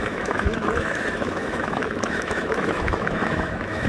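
Mountain bike riding over a dirt trail: tyres rolling on dirt with a steady rush and many quick clicks and rattles from the bike.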